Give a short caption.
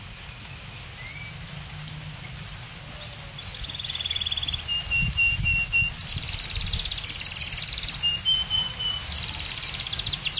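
Canary singing in fast runs of repeated down-sweeping whistles and short held trills.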